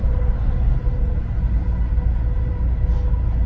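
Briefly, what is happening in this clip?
Dubai Metro Red Line train running along elevated track, heard from inside: a steady low rumble with a faint, steady whine.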